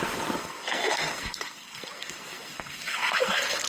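Water splashing and dripping in irregular bursts as a hooked brown trout is drawn to a landing net in the river.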